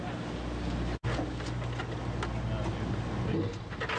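Fishing boat's engine running with a steady low hum, with scattered indistinct voices and clatter on deck; the sound cuts out for an instant about a second in.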